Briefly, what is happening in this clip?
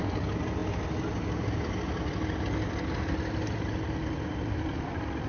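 An engine running steadily at idle, a continuous low hum.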